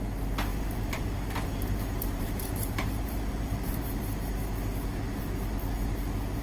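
Kitchen knife slicing along the side of a whole horse mackerel to cut off its hard scutes, with a few light scraping clicks of the blade in the first three seconds, over a steady low hum.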